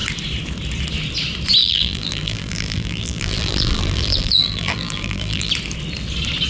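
A feeding flock of weaver birds chirping, with many short, scattered high calls and quick sliding notes overlapping one another. A steady low rumble runs underneath.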